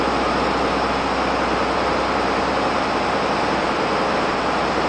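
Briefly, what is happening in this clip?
EF65 electric locomotive starting a sleeper train slowly away from the platform: a steady, even mechanical whir and rumble that holds at the same level throughout.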